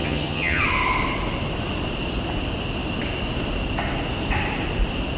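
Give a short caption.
Forest ambience.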